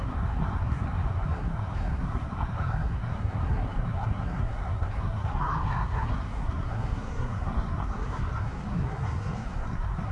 21:03 Berlin, Buch, Moorlinse - pond, wetland ambience
Deutschland, 3 October 2021